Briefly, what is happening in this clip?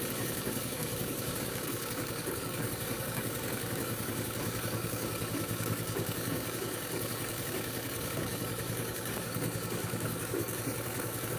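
Sewing machine running steadily, stitching through satin fabric.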